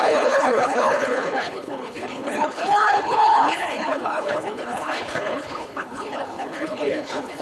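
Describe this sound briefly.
Voices of players and spectators at a small-sided football game, chattering and calling out over one another.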